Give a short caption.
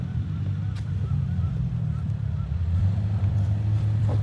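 Ford Maverick FX4's 2.0-litre turbocharged four-cylinder engine pulling the truck over off-road terrain, its pitch rising and falling with the throttle. A couple of short sharp knocks are heard.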